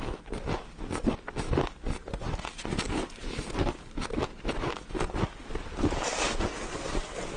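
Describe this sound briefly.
Close-miked chewing of freezer frost: many dry, irregular crunches and crackles.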